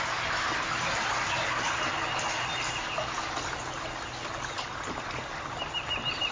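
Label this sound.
water and bird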